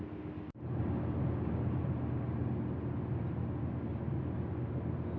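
Tugboat's diesel engine running steadily while under way, a constant hum. It breaks off for an instant about half a second in, then comes back louder with a deeper hum.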